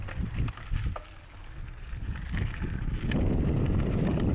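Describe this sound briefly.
Mountain bike rolling over a gravel track, with tyre crunch and rattling clicks from the bike and camera mount, under wind buffeting the microphone.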